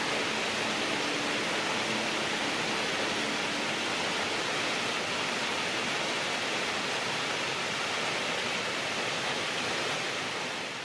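Steady rushing of water, an even hiss that fades out near the end.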